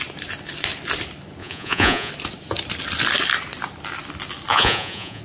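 Clear plastic wrapping being torn off a cardboard product box and crumpled: a run of crackles and rustles, with two louder rips, about one and a half and four and a half seconds in.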